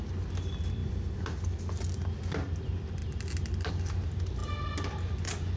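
Stiff clear plastic blister packaging being cut with a utility knife and handled: scattered sharp clicks and crackles of the plastic, over a steady low hum.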